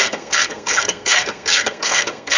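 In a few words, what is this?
ratchet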